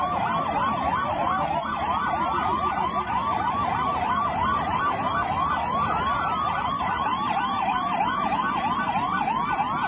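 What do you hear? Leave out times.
Several emergency-vehicle sirens sounding at once: fast yelping wails overlapping one another.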